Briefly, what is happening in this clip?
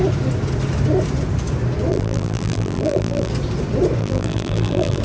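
Domestic pigeons cooing, short low coos repeating and overlapping over a steady low hum.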